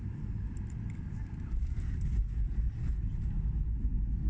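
Low, steady rumble inside a Boeing 737-800's passenger cabin as the airliner rolls out along the runway after landing, growing louder about two seconds in.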